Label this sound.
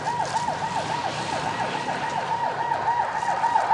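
siren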